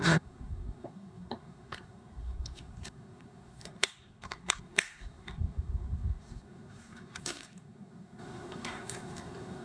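Scattered small clicks and taps of popsicle sticks and bamboo skewer pieces being handled and cut, with soft knocks on the work surface and a couple of sharper clicks about three and a half and four and a half seconds in.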